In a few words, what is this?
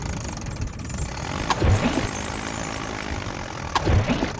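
engine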